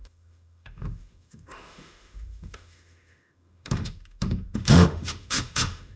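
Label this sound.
cordless drill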